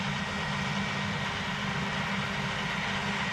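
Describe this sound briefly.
CLAAS Lexion 770 combine harvester running at full work.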